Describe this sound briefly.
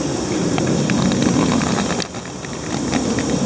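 Outdoor summer insect sound: a steady high trill with a low hum that swells and fades in waves, and two short runs of small chirps.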